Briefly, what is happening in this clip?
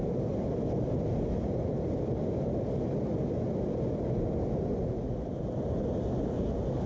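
Loud, low, steady rush of whitewater river rapids pouring over a standing river wave.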